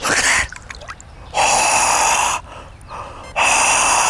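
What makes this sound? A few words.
gasp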